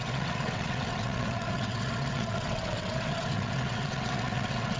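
B-24 Liberator's Pratt & Whitney R-1830 Twin Wasp radial engine idling steadily on a test stand, its propeller turning, with an even low rumble.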